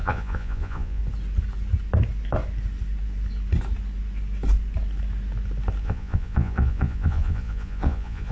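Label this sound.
stirring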